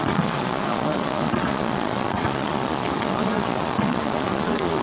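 Basketball bouncing on a paved driveway: about six sharp, irregular knocks, some in quick pairs, over a steady background hiss.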